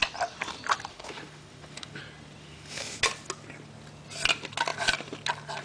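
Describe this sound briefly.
A gorilla chewing an apple: irregular wet crunches, mouth clicks and lip smacks, coming in dense clusters now and then.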